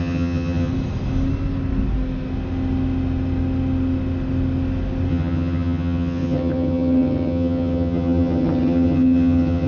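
Excavator's diesel engine running steadily under load as the hydraulic arm curls the bucket through mud, heard from inside the cab as a steady drone that grows a little louder near the end.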